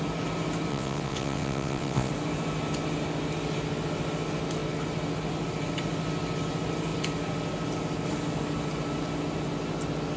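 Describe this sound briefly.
Steady mechanical hum made of several constant tones, from an unseen household appliance or fan, with faint scattered clicks of chopsticks against the bowl.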